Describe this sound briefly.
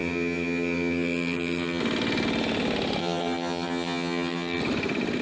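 Several two-wheel hand tractors, Kubota ZT155 single-cylinder diesels, chugging steadily as they pull loaded rice trailers along a muddy track.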